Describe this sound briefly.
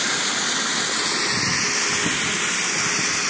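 Red hand-held distress flares burning with a steady hiss.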